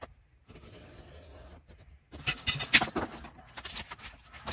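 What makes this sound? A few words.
craft knife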